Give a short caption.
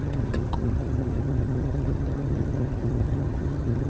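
Car cabin noise while driving steadily in third gear: a steady low engine and road drone, with a few faint scattered clicks.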